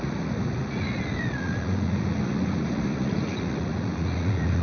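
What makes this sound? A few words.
motor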